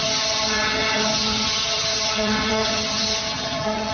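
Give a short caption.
High-pressure water blaster running steadily, its engine-driven pump humming and the jet hissing as it strips rust and old paint off a ship's steel deck.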